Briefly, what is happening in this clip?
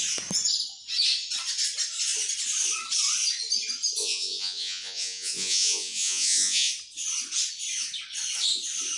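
Caged finches, a male hooded siskin kept with a white canary hen for breeding, twittering and chirping in a fast, unbroken run of high notes.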